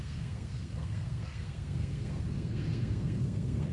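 Atlas V rocket climbing after liftoff, its RD-180 main engine and solid rocket boosters making a steady low rumble that grows slightly louder toward the end.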